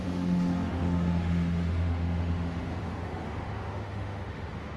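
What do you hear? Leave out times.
Road traffic going by.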